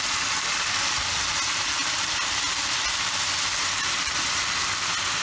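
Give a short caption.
Steady frying sizzle from a pan of minced meat with peppers and tomato.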